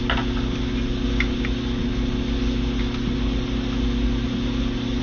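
Steady low mechanical hum with a few fixed tones, like a room fan or air-handling unit. About a second in, a few faint clicks of small plastic computer parts and a connector being handled.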